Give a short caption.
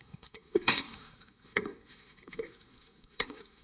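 Metal clinks and knocks as a connecting rod is worked off its crankshaft journal inside a Jeep 4.0L inline-six block. There are about half a dozen sharp, ringing strikes.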